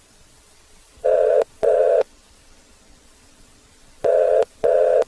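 Telephone ringing tone in a double-ring pattern: two short rings, then two more about three seconds later, over a steady static hiss. It all cuts off suddenly at the end.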